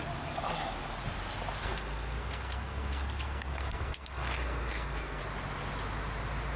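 A car engine idling with a steady low hum that grows louder about one and a half seconds in, over a hiss of noise, with scattered crackles and a knock of the camera being handled about three and a half seconds in.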